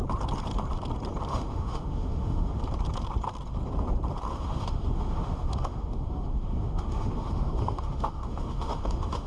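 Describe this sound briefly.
A Trek Session 9.9 downhill mountain bike ridden fast over rough, rocky trail, with wind buffeting the camera microphone. The frame and chain rattle and clatter constantly over the rocks.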